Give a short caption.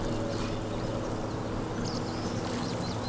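Lakeshore ambience.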